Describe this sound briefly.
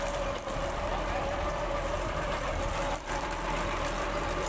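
Tractor diesel engine running steadily under load as it drives a trencher's digging chain through soil.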